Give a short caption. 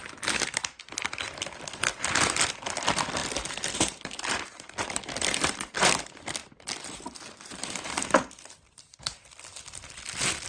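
Clear plastic parts bags and plastic wrapping of a building-brick set crinkling and rustling as they are handled.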